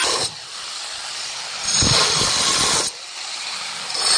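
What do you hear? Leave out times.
Handheld angle grinder with a cutting disc slicing into a granite slab.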